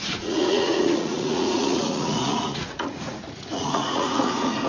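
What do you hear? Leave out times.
Small thumb plane shaving cedar: about three rasping strokes along the edge of a canoe strip, with short pauses between, as a light bevel is cut so the strip seats tight against the next one without a gap at the seam.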